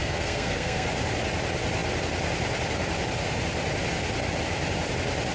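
Steady rushing noise with no distinct events, heaviest at the low end.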